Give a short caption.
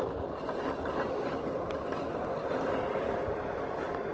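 Gardena Smart Sileno Plus robotic lawnmower running as it drives across the grass close by: a steady electric hum with a faint whine.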